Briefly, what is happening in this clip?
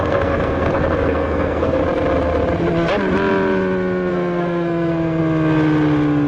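Sport motorcycle engine accelerating hard: it pulls up from a low steady note with the pitch climbing, breaks at two quick upshifts.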